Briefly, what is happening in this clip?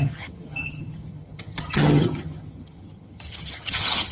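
Manual clamshell heat press closing on a DTF transfer.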